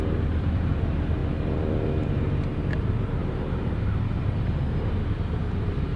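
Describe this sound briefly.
Mooney M20J's four-cylinder Lycoming engine and propeller droning steadily in flight.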